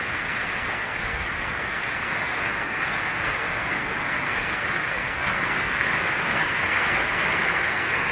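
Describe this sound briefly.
Heavy sea surf breaking and washing against rocks: a steady, continuous rush of water noise with no single crash standing out.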